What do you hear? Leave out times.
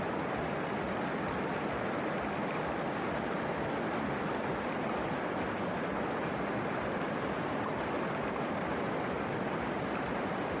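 Fast, shallow mountain river rushing over rocks and boulders: a steady, even wash of flowing water.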